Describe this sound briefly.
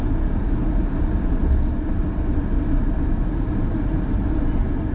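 A car driving: steady engine and road rumble.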